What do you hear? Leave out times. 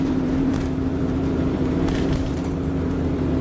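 Alexander Dennis Enviro400 double-decker bus on a Trident chassis driving along, heard from the upper deck: a steady engine and drivetrain drone with road rumble.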